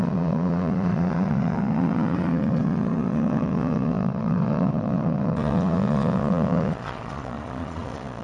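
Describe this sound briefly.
Engines of GAZ-51 and GAZ-53 autocross race trucks revving hard under load on a dirt track, the pitch rising and falling as they accelerate and shift.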